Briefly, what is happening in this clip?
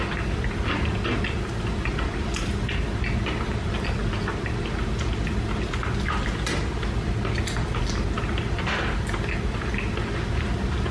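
Eating sounds: scattered small clicks and taps of a plastic fork against a plate while food is picked apart by hand, with soft chewing, over a steady low hum.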